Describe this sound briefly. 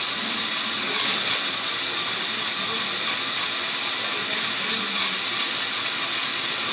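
LEGO Technic model car's electric motors and gear drivetrain running steadily, spinning its wheels freely off the ground with an even whirring gear noise.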